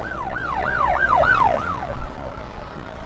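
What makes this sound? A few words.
siren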